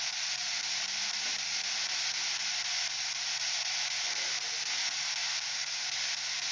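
Steady hiss of static with a faint low hum underneath.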